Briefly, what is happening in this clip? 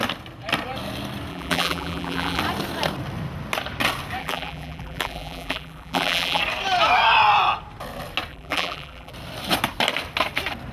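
Skateboards on asphalt: wheels rolling and many sharp pops and clacks of the boards snapping, landing and clattering on the pavement as flat-ground tricks are tried.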